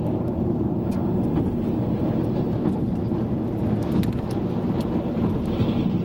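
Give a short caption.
Steady low rumble of a car's engine, tyres and road noise heard from inside the cabin while driving.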